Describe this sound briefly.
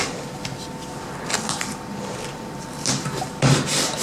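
Strips of tape being torn by hand and pressed down onto a ridged plastic sheet on a wooden desk. There are two rasping stretches of tearing and rubbing, and a few sharp clicks and taps in between.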